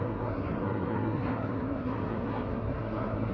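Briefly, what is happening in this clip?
Airbus A330-900neo airliner on final approach, its Rolls-Royce Trent 7000 turbofans giving a steady jet rumble with a whine.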